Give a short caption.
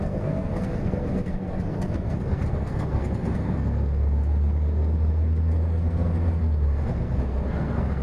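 Inside a moving Scania OmniCity single-deck bus: the engine and transmission run under a heavy low rumble, their pitch rising and falling as the bus pulls away and slows, with road noise beneath.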